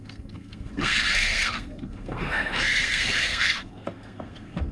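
Fishing reel cranked in three short spells, winding in line against a hooked fish, a hissing, grinding whir with a faint low rumble underneath.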